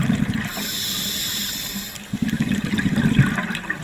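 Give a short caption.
Scuba regulator breathing heard underwater.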